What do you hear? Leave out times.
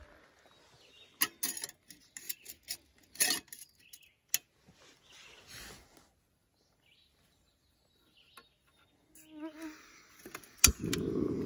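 Metal pot and stove parts knocking and clicking as a cooking pot is set onto a backpacking canister stove.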